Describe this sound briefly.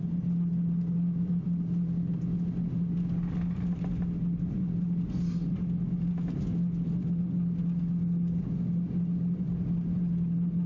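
Cabin noise of an Airbus A350-900 taxiing: the engines at taxi power and the air-conditioning give a steady low drone with a strong constant hum.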